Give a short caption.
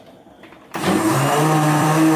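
A few knocks as the lid goes onto an Arno countertop blender.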